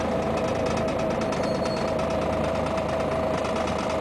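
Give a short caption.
Scania CN113CLL city bus engine running, heard from inside the passenger cabin as a steady drone with a whining tone.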